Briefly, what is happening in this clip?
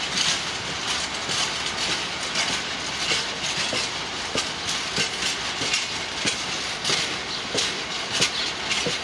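Freight train of bogie cement tank wagons rolling past at speed: a steady rumble of wheels on rail with rhythmic clickety-clack as the wheelsets cross rail joints.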